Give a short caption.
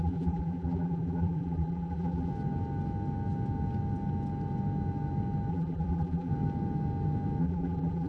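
Steady cabin noise of a jet airliner in cruise: a low rumble of engines and airflow with a steady mid-pitched hum on top.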